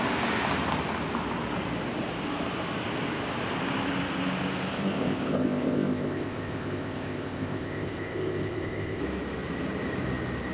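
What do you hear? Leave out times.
Street traffic.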